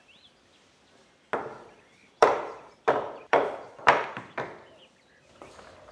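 Filled glass storage jars set down one after another on a wooden tabletop: about six sharp knocks over roughly three seconds.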